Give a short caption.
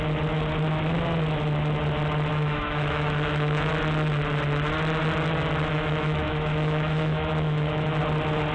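Blade 350 QX quadcopter's four brushless motors and propellers in flight, a loud steady whirring buzz heard close up, as from a camera on the craft. Its pitch wavers slightly up and down as it flies.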